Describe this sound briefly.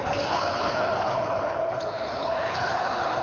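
Basketballs bouncing on a hardwood gym floor, with indistinct voices and court noise echoing in a large hall.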